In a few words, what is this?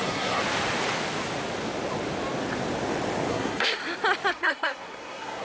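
ocean surf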